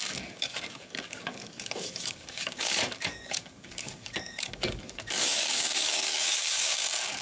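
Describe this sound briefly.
Hand work on a diesel engine's wiring harness: scattered clicks, clinks and knocks of tools and parts being handled.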